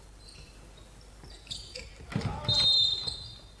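A referee's whistle blows one steady shrill note for about a second, about two and a half seconds in, with a basketball bouncing on the court in the echoing gym.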